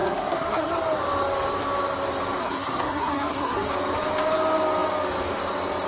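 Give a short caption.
Tigercat 1075B forwarder heard from inside its cab as it drives: a steady engine drone under a whine that wavers slightly in pitch.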